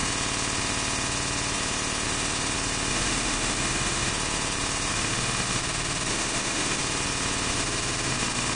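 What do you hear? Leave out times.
Loud, steady hiss like static or white noise, brightest in the high end, unchanging throughout.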